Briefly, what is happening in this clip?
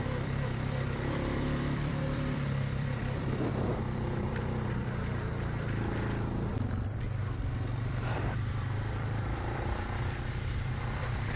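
Suzuki KingQuad 4x4 ATV engine running under way.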